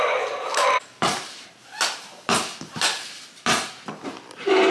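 A run of sharp knocks, about one every half second to a second, each dying away quickly, with a child's voice at the start and again briefly near the end.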